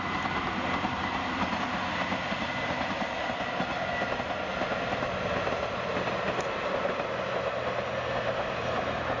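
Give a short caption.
Two-car JR West KiHa 120 diesel railcar train running along the line, a steady diesel engine drone with wheel-on-rail noise, growing louder as the train approaches.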